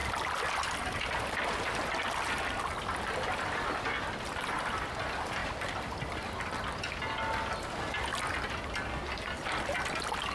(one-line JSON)
{"title": "Lake Ekoln near Djupviken, Uppsala, Sweden - ice sheets jingling and clanking on lake Ekoln", "date": "2020-02-09 10:05:00", "description": "a cove full of thin broken ice sheets, clanking in the waves.\nrecorded with Zoom H2n set on a mossy tree, 2CH mode, windshield.", "latitude": "59.77", "longitude": "17.64", "altitude": "20", "timezone": "Europe/Stockholm"}